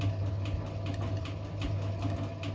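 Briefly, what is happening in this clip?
Hotpoint front-loading washing machine tumbling a sudsy load in the main wash of a 40 °C anti-stain programme. A steady motor hum runs under the wet sloshing and flopping of the clothes.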